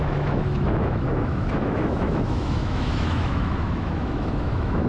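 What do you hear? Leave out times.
Motorcycle engine running while riding along a road, its note shifting up and down in pitch as the speed and gears change, with wind rushing over the microphone.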